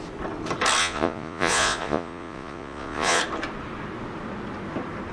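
Hand tool working the metal clamp on a freshly fitted lower radiator hose: three short rasping bursts about a half, one and a half and three seconds in, with a few sharp metal clicks near the end.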